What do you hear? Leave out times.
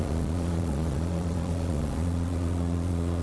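Cessna 172's piston engine and propeller running steadily, heard from inside the cockpit as the aircraft moves along the runway.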